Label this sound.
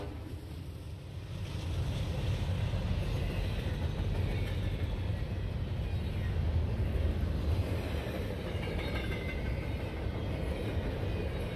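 freight train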